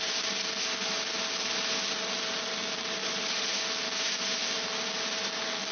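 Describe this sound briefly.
Food sizzling on a hot iron teppan griddle, with a spatula scraping across the plate in several short strokes, over a steady hum.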